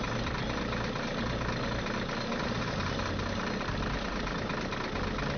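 Heavy machine engine running steadily, with a dense grinding noise as a rotary drill head bores into rock.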